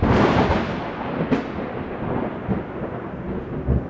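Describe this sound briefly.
Close thunder.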